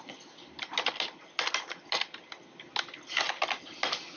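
Typing on a computer keyboard: a run of quick keystrokes in small clusters, starting about a second in, with one of the loudest strokes near the end.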